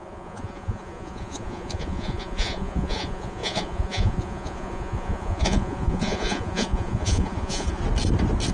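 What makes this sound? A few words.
ratchet wrench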